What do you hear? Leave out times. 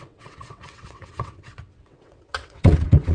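Small clicks, scrapes and taps of a screwdriver working at the carbon-brush cap on a Makita 9069 angle grinder's plastic motor housing.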